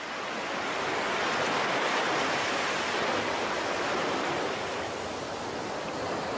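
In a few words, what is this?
ocean waves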